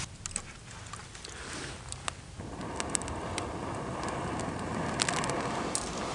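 Wood campfire crackling, with scattered sharp pops and snaps, as a branch is laid onto the glowing embers. A steady rushing hiss of the fire comes up about two and a half seconds in.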